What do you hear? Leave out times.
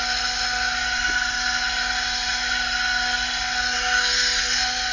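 Tornador air-powered cleaning gun running continuously: compressed air hisses through its whirling tube with a steady whine.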